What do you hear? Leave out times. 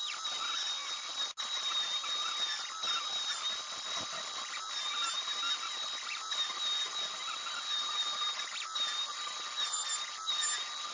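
CNC Shark router spindle running with a steady high-pitched whine while its V-bit carves wood.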